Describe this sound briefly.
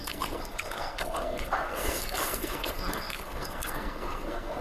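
Close-miked eating sounds of a person chewing a charred whole green chili pepper and rice noodles: wet bites and many sharp mouth clicks.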